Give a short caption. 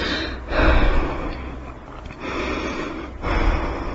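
A person's breathing, in and out.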